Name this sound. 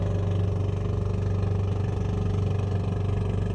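engine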